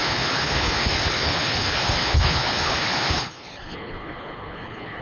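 Waterfall rushing steadily over rock, with a brief low thump about two and a half seconds in. About three and a half seconds in the sound drops suddenly to a much quieter, duller hiss.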